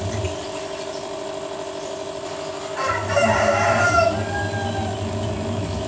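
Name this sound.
rooster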